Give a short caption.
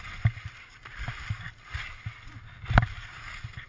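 Skis scraping and hissing over chopped-up, packed snow as the skier turns down a narrow trail, with frequent sharp knocks from the bumps and pole plants.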